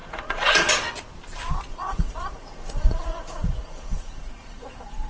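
The metal slide latch on a wire-mesh chicken-run door clacks twice about a second in. Then chickens cluck softly, with a few low thumps.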